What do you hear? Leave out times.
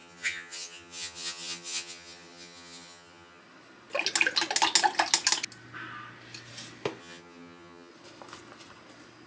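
Wooden chopsticks beating eggs in a glass mixing bowl.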